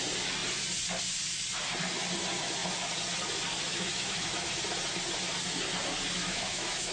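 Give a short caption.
High-pressure water jetter spraying down the concrete benching inside a sewer manhole: a steady hiss of water blasting, with a steady low hum underneath.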